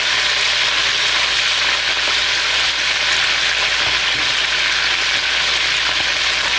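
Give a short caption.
Chicken drumsticks sizzling steadily as they fry in hot oil in a wok.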